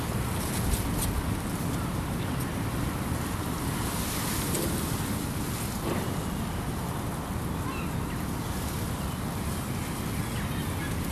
Binckhorst, L' Aia, Paesi Bassi - Bushes and seagulls singing
Bushes and seagulls having fun in the wind. No cars going by, and that is nice for this time. I used a Zoom H2n as recorder and microphone.
Nederland, European Union, 23 March 2013